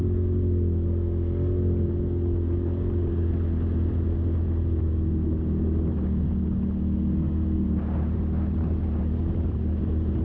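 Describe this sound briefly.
Polaris RZR Turbo side-by-side being driven along a dirt trail, its engine running steadily.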